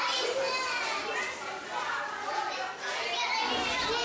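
Many young children's voices talking and calling out at once: the general hubbub of a busy classroom.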